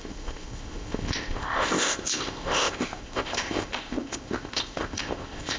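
Close-miked eating of soft cream cake: wet chewing and lip smacking with many quick mouth clicks, and a metal spoon scraping through the cake on its cardboard board.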